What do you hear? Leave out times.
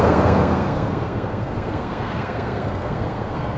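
A pickup towing a boat on a trailer drives past.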